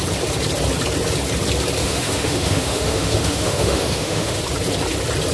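Stream water flowing steadily over rocks.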